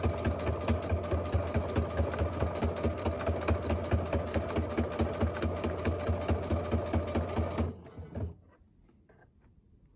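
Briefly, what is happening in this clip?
Computerized sewing machine running a straight stitch through fabric, a fast, even needle rhythm.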